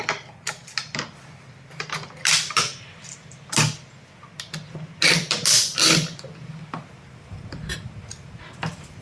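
Clamps being released and set down on a table, and wooden jig parts knocking together as they are handled: a string of irregular clicks and knocks, loudest in the middle.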